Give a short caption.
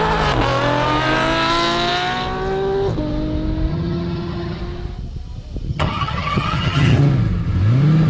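A car launching hard.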